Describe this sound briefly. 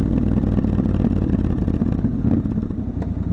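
Triumph Scrambler 1200 XC's 1200 cc parallel-twin engine running under the rider in city traffic. Its pitch climbs and drops several times as it accelerates, changes gear and slows.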